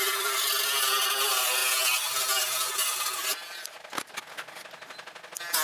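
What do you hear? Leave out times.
Small battery mini hand drill with an abrasive grinding bit running against the teeth of a steel crosscut saw blade, grinding off rust, with a steady motor whine.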